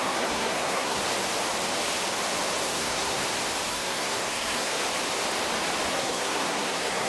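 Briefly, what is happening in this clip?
Typhoon wind and heavy rain: a steady rush of rain with wind gusting through the trees, swelling a little now and then.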